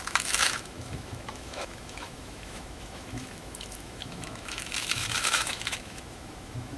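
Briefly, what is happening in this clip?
Intermittent crinkling and light clicks of things being handled.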